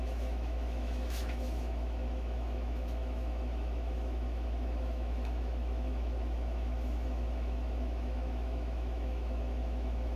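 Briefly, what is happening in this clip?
A steady low mechanical hum, such as a fan or air conditioner.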